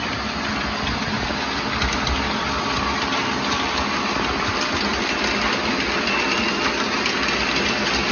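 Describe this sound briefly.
HO-scale model trains running on the layout track: small electric motors whirring and metal wheels clicking over rail joints.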